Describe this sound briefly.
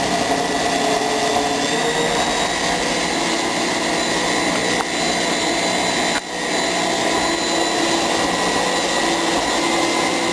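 Electric stand mixer with twin beaters running in cake batter.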